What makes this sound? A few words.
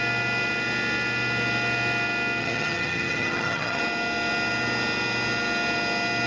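machinery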